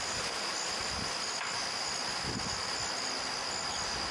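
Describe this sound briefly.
Field insects chirping steadily.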